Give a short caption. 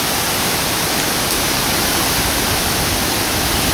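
Steady, even hiss of outdoor ambience.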